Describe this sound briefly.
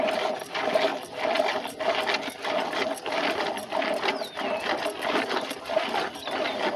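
A cow being milked by hand into a steel bucket.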